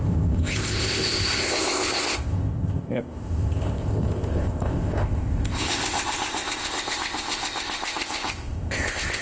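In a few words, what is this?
grease gun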